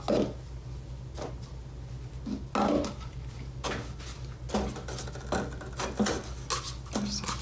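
Small plastic cauldrons and plastic cups being picked up and set down on a tabletop: a series of short, scattered light knocks and taps, about eight in all, over a steady low hum.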